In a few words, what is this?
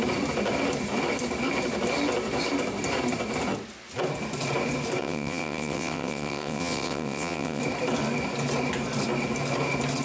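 bat roller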